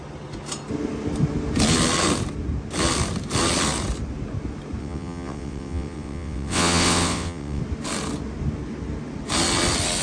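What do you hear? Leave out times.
Cordless electric ratchet running, backing out the bolts and nylon locking nuts that hold a golf cart's rear roof strut.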